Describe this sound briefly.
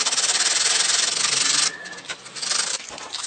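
Hand-sanding a wooden knife handle with sandpaper.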